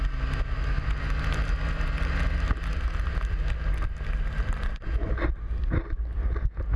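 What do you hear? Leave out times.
Snowmobile engine running under way, its pitch rising and falling with the throttle, with wind buffeting the microphone and a few sharp knocks.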